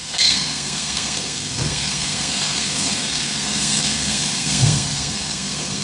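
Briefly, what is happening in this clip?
Smoked tofu cubes and sliced Brussels sprouts sizzling in oil in a frying pan.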